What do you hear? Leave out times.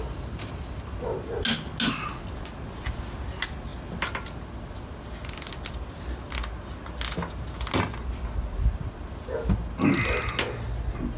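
Torque wrench and socket tightening diesel cylinder head bolts: scattered sharp metallic clicks, some in quick pairs, with light ratcheting and clinking between them.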